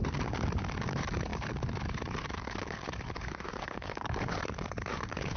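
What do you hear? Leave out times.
Nordic skate blades scraping and crackling over snow-covered natural lake ice.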